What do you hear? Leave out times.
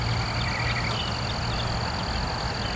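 Outdoor dawn ambience: a steady high-pitched trill with a few brief gaps, scattered bird chirps, and a low rumble that swells and fades.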